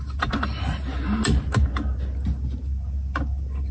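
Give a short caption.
Handling clicks and clunks from a Benjamin Bulldog .457 air rifle as it is worked between shots. There are a handful of separate sharp clicks.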